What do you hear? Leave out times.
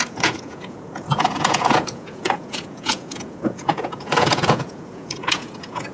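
Hand screwdriver driving the screws that fix a motherboard into a metal PC case: irregular clicks, scrapes and light rattles with short pauses between them.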